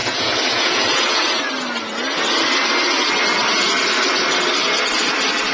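Backpack vacuum cleaner switched on, its motor spinning up within about a second into a steady, loud rushing hiss with a faint high whistle.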